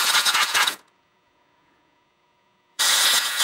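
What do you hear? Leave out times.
Compressed-air blow gun blowing out the ports of a two-stroke moped cylinder, in four loud hissing blasts that start and stop abruptly.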